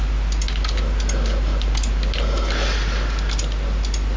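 Computer mouse buttons and keyboard keys clicking irregularly, many quick separate clicks.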